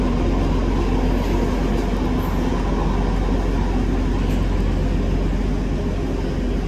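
Electric InterCity 225 express train (Class 91 set) pulling away along the platform: a steady low rumble and hum that eases slightly near the end as it moves off.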